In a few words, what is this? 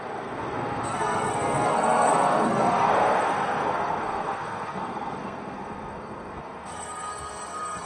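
telephone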